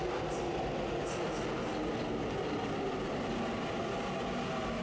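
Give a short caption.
Tokyu 5080 series train's Toshiba IEGT-VVVF inverter and traction motors whining, several tones falling slowly in pitch as the train slows. A few faint clicks sound early on.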